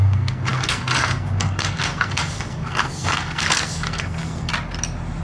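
Irregular clicks and clatter of small plastic markers being rummaged through while searching for one, over a low steady hum.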